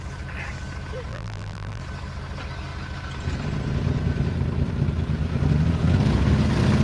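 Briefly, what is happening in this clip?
An old Jeep's engine idles steadily.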